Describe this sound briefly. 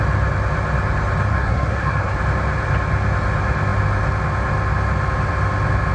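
Steady machine hum: a low rumble with a few held tones.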